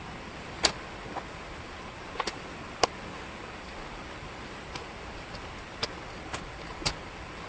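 Wooden jigsaw puzzle pieces clicking and tapping against each other and the tabletop as they are picked up and fitted. The clicks are faint and scattered, with a quick run of them near the end, over a low hiss.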